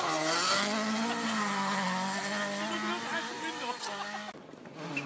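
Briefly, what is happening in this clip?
Rally car engines at full throttle passing close by, revving up and dropping in pitch with each gear change, loud.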